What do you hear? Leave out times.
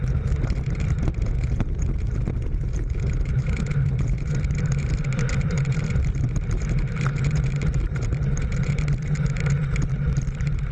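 A motor vehicle driving steadily at speed: an even engine hum under a rush of wind and road noise, unchanged throughout.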